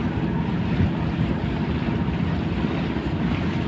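Wind buffeting the microphone: a steady, low rumbling rush with no distinct tones, heard on a vessel under tow.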